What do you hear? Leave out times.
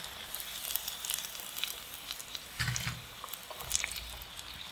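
Breaded chicken nuggets deep-frying in hot oil.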